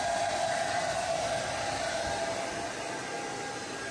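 Handheld blow dryer running steadily, a hiss with a steady hum, blowing on a puppy's wet fur. It gets a little quieter about three seconds in.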